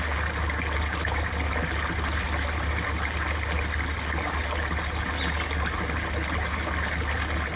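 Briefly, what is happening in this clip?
Small garden-pond waterfall trickling steadily into the pond, with a steady low rumble underneath.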